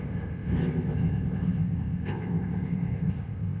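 Steady low engine hum at idle, heard from inside a vehicle's cabin while freight boxcars move past.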